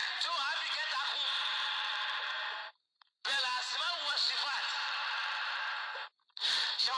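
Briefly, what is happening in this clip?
A voice speaking loudly and continuously, thin and tinny as if through a radio or phone line.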